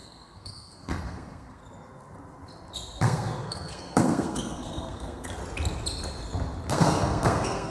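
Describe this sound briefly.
Indoor volleyball rally: the ball smacks sharply off players' hands and arms again and again, and short high squeaks come from sneakers on the hall floor.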